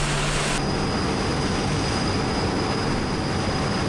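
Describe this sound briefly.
Patrol boat running at speed: a steady low engine hum under the rush of its wake and spray, with wind buffeting the microphone.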